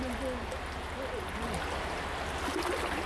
杉福村, Hsiao Liouciou Island - Waves and tides
Waves and tides, below the big rock
Zoom H2n MS +XY